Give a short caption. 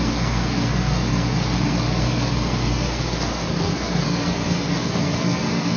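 Aquarium filter and pump running.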